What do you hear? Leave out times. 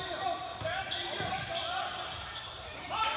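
A basketball bouncing on a hardwood gym court during live play, with many short knocks echoing in the large hall, over the voices of players and spectators.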